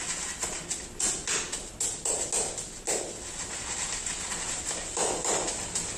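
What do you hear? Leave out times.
Razor scraping through lathered underarm hair in short strokes.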